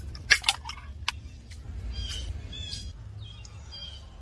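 Several sharp clicks in the first second or so from a clamp-lid glass jar being opened, then birds chirping over a low steady hum.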